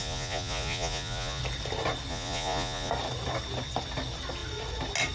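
Thick masala paste frying in an aluminium pot, with scattered crackles and spluttering while a steel ladle stirs and scrapes it. There is a sharp metal clink about five seconds in.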